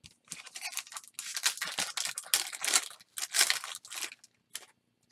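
A foil trading-card pack wrapper being torn open and crinkled by hand, a run of crackling rips lasting about four seconds, followed by a couple of light clicks.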